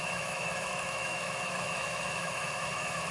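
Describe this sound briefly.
Small benchtop metal lathe running steadily while it turns down a Delrin rod, giving a constant whine with a strong high tone.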